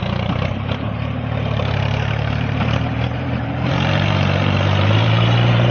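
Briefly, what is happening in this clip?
Tractor engine running steadily while birds chirp.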